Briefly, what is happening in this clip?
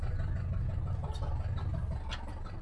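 Hattat tractor's diesel engine running.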